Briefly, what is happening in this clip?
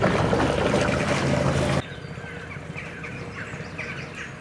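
Boat engine running steadily as the boat motors through calm water.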